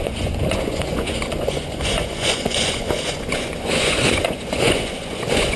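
Footsteps crunching through dry fallen leaves and twigs on a forest floor, a crunch about every half second.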